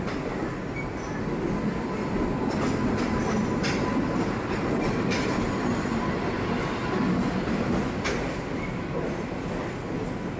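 An AC electric multiple-unit local train running past as it pulls away, a steady rumble of its coaches with scattered clicks from the wheels on the track and a faint steady whine. The sound eases off near the end as the last coach goes by.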